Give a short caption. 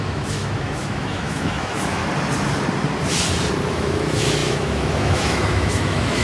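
City street traffic.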